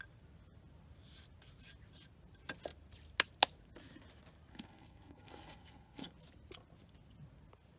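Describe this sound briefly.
A few sharp knocks of a knife on a wooden chopping board.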